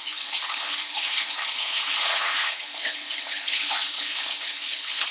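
Kitchen faucet running into a stainless steel sink as hands are rinsed under the stream: a steady hiss of splashing water.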